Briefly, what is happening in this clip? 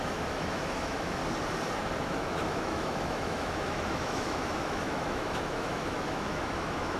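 Steady jet engine roar at low taxi power from a Boeing 777-300ER's GE90 turbofans as the airliner taxis, heard across the airfield as an even rushing noise.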